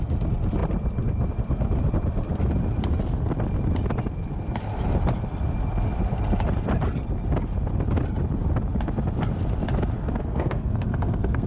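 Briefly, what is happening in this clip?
Wind buffeting the microphone and the low rumble of an open golf cart driving along a street, with scattered sharp clicks and knocks throughout.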